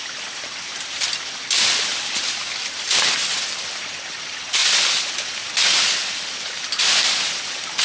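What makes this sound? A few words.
stream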